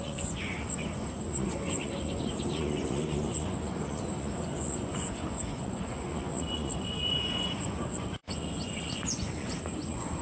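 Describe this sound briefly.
Outdoor ambience with a steady background hiss, a steady high whine and scattered short bird chirps.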